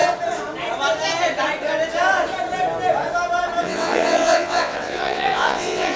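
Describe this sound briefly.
Many voices talking over one another: crowd chatter in a large hall.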